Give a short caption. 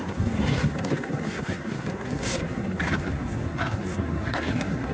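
Long-handled rake being worked over the side of a small boat to drag up mussels: scattered sharp knocks of the pole against the boat.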